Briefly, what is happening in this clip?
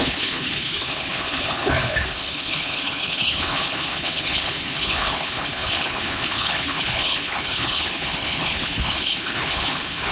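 Kitchen tap running into a stainless steel sink as bean sprouts are rinsed under it.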